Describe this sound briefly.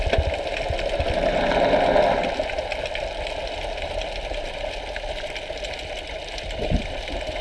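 Muffled underwater sound picked up by an action camera in its housing: a steady hum and low rumble.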